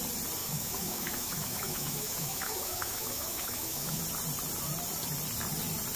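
A large aluminium pot of bagara rice boiling hard in its water, bubbling with many small scattered pops over a steady hiss, as the rice cooks through.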